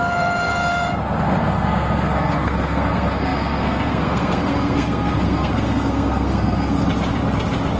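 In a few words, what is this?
diesel locomotive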